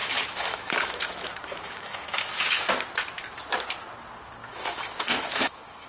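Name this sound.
footsteps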